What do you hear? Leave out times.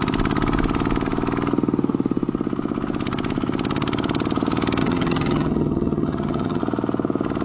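Kubota single-cylinder diesel engines of two-wheel walking tractors running under load with a fast, even chugging.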